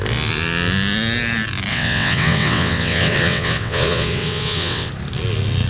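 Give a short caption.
Honda CR85 two-stroke dirt bike idling close by.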